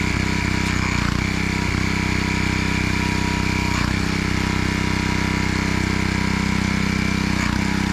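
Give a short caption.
Pressure washer running steadily while it pumps water into an air compressor tank for a hydrostatic pressure test, bringing the tank up toward 225 PSI.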